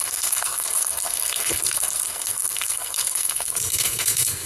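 A fried egg sizzling faintly in ghee in a pan: a steady high hiss with small crackles that stops about three-quarters of the way through. A few scrapes and taps follow as a silicone spatula lifts the egg out of the pan.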